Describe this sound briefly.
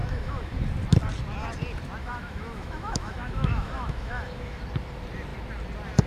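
Footballs being kicked and caught in goalkeeper practice: scattered sharp thuds.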